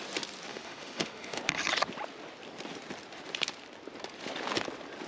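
Footsteps pushing through dense dry, dead grass and brush, rustling and crackling continuously, with several sharp twig snaps.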